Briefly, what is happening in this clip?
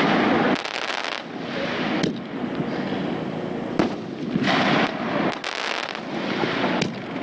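Pyro Demon 'Stairway to Hell' 3-inch consumer finale cake firing.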